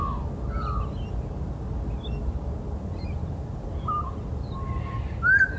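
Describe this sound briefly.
Birds calling and chirping in scattered short notes and quick glides, over a steady low background rumble.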